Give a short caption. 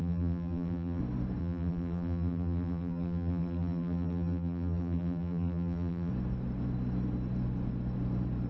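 Chrysler PT Cruiser's four-cylinder engine and tyre noise heard from inside the cabin while cruising, a steady hum.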